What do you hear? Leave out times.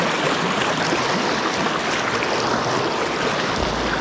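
Mountain river water rushing over rocks in shallow riffles, a steady even wash.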